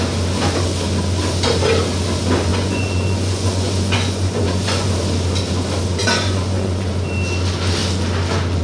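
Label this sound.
pots and pans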